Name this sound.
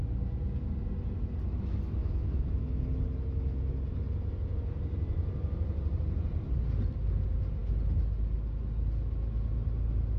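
bus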